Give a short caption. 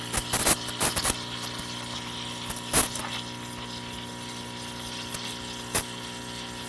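Steam wand of an ECM Mechanika V Slim heat-exchanger espresso machine hissing into a 20-ounce pitcher of milk.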